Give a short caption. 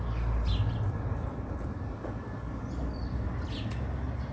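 Small birds chirping now and then over a steady low rumble, with a few sharp clicks.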